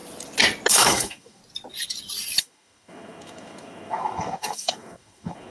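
Small handling noises coming through a video-call line: one sharp click, then a brief scraping rustle, then a few faint scattered ticks and knocks. The line goes dead quiet in between, as it drops out on a weak Wi-Fi connection.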